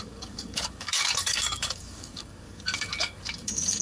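Steel chain links clinking and rattling against a Bullpull jack and a rebar ground rod as the rod is jacked out of the ground, in several short jingling bursts, the loudest about a second in.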